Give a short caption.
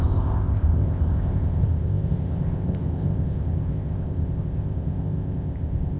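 Strong wind buffeting a car, heard from inside the cabin: a steady low rumble.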